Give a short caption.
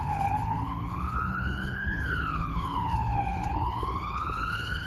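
Emergency vehicle siren wailing.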